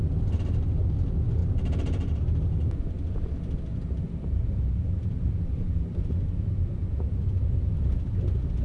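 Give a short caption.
Engine and road noise inside a passenger van driving along a road: a steady low rumble with the engine note rising and falling as it changes speed.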